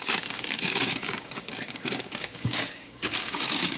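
Plastic packaging bag crinkling and rustling in irregular bursts as it is handled, with a sharper crackle about two-thirds of the way in.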